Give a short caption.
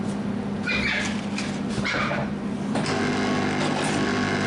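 Light handling noises, small clicks and rustles, as clear photoresist dry film is laid and pressed onto a small copper-clad board by hand, over a steady low hum.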